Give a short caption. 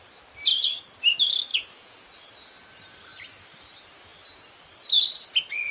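Male Narcissus flycatcher singing: a long run of quickly repeated clear whistled notes.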